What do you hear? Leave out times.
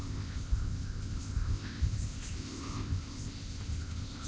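Small birds chirping in many short, high notes over a steady low rumble, with a few soft rustles.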